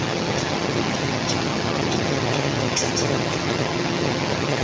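Light metallic clicks and clinks as a screwdriver works the screws of an EGR valve assembly, a few scattered ticks with a quick double click about three seconds in, over a steady fan-like hum.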